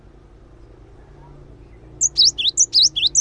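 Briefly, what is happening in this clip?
Cinereous tit (gelatik batu) singing.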